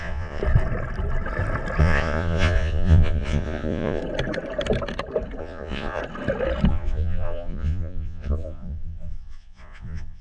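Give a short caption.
Underwater sound through a camera housing: low rumbling water noise with small knocks and bubbling and a faint steady hum.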